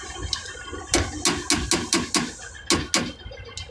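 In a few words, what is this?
ratchet wrench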